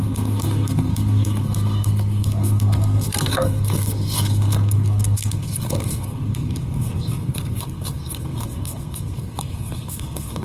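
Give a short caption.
A screwdriver working the gear-head screws out of an angle grinder: a steady run of small metallic clicks and taps from the screwdriver and the grinder's housing.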